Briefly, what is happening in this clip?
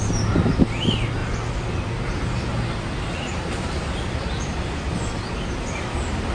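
Steady low rumble of street traffic.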